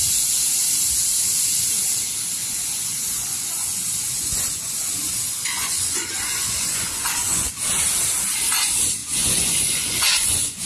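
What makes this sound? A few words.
laser cutter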